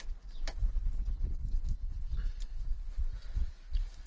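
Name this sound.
pliers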